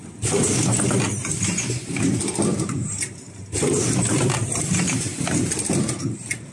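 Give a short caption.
Automatic cup-shaped mask headband welding machine cycling.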